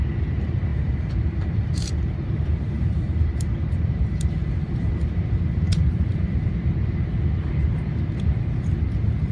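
Steady low rumble of an E4 series Max double-decker Shinkansen running at speed, heard inside the passenger cabin. A faint steady high tone runs under it, and a few light clicks come through, about one and a half, three, four and five and a half seconds in.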